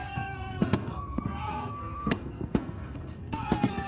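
Aerial fireworks bursting overhead: a string of sharp bangs, about seven in four seconds, irregularly spaced.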